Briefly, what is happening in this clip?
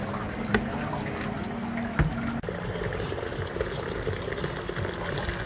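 Wort poured from a plastic jug onto aluminium foil laid over the mash in a stainless brewing kettle, splashing and trickling: the first runnings being recirculated over the grain bed to clear them.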